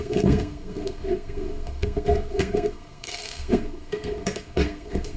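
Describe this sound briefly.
Precision T6 Torx screwdriver backing small screws out of a Nokia 3310's keypad frame: soft irregular clicking and scraping of the bit and the handled phone.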